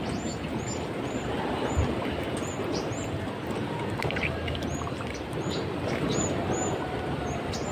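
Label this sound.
bird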